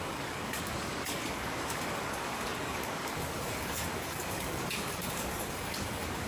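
Water dripping inside a rock tunnel over a steady rush of water noise, with a few sharp drips standing out, the loudest about a second in and just past the middle.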